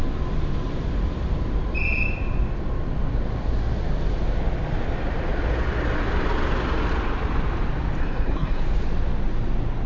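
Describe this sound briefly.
Steady low rumble of wind and road noise on the microphone while cycling.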